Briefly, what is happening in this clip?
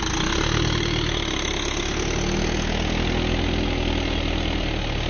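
Tractor diesel engines working under load, starting with the Mahindra Yuvo 415 DI hauling a loaded trailer through mud. The engine note shifts up and down in pitch as the throttle changes.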